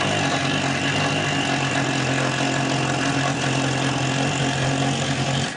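Cordless drill running at a steady speed as it bores into the wall, for about six seconds, stopping shortly before the end.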